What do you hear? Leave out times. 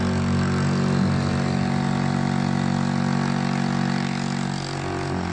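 Kings Thumper MK1 12-volt air compressor running steadily on a test run after being stripped, cleaned of sand and greased; it runs properly.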